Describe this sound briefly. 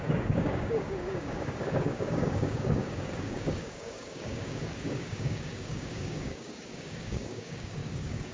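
A thunderclap.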